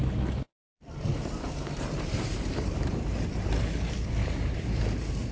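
Low, steady rubbing noise from a handheld camera's microphone being carried along while walking, with a sudden brief dropout to silence about half a second in, where the recording is cut.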